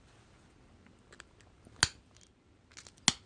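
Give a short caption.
Pressure flaking a stone drill bit: a pressure flaker's tip pressed against the stone's edge, each flake popping off with a sharp click.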